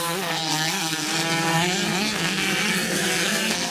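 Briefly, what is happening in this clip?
Motocross dirt bikes racing, their engines revving up and down in pitch as they rise and fall through the gears.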